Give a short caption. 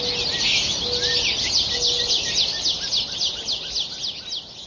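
A flock of American goldfinches chattering and twittering continuously in quick, high chirps.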